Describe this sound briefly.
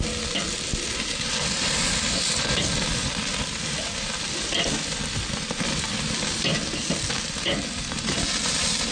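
Goat T-bone steaks searing on a Weber kettle grill: a steady sizzle broken by irregular sharp pops and crackles. This is the final quick sear after the meat was brought up to 120.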